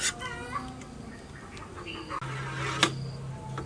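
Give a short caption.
Metal knife scraping and clinking against metal pots while cutting set jelly into cubes: irregular scrapes and clatters of metal on metal, in several bursts.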